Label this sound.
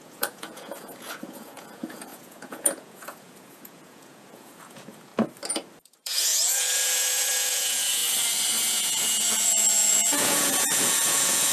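angle grinder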